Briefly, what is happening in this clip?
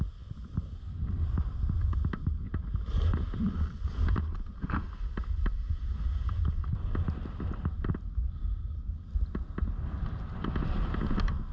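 Snowboard sliding and carving over chopped-up snow: a continuous scraping hiss broken by many short scrapes and knocks. Heavy low wind rumble on the microphone from riding at speed runs under it.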